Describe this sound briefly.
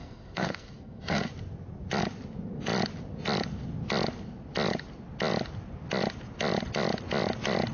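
Small nitro engine of a Kyosho RC buggy being cranked over in short pulls, about fourteen buzzy bursts in quick succession. The engine does not catch and run.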